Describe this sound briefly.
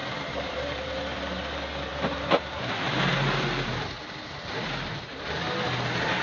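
John Deere compact tractor's diesel engine running as the tractor moves about.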